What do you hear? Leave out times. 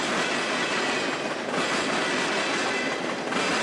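Freight train of loaded tank cars rolling past.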